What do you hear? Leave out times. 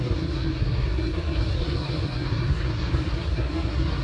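Boeing 787 airliner's jet engines running at low thrust as it rolls slowly along the runway.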